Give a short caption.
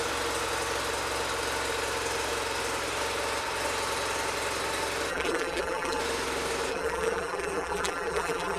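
A 2010 BMW R 1200 RT's boxer twin engine idling steadily, freshly started.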